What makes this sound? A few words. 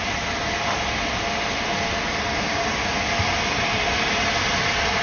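steam locomotive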